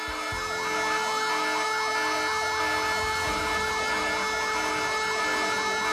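Emergency siren in a fast yelp, rising and falling about three times a second over steady tones. It starts loud just under half a second in, after two low thumps.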